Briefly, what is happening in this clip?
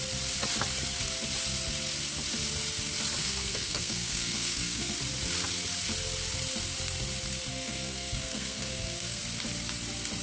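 Chopped onion frying in hot oil in a pan, sizzling steadily, with occasional stirring and the click of a spatula.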